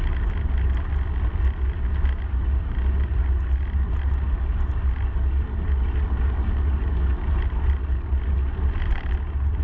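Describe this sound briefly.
Steady low wind rumble on the microphone of a camera on a moving bicycle, with tyre noise from rolling over a gravel path.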